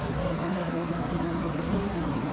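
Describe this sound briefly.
JCB 3DX backhoe loader's diesel engine running steadily and loudly, heard close up while the backhoe digs.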